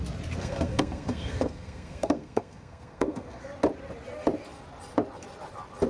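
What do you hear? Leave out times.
Knife chopping a barramundi into chunks on a wooden block.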